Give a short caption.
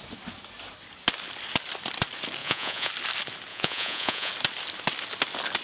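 A baked yellow-mud crust on a clay-roasted chicken being broken open.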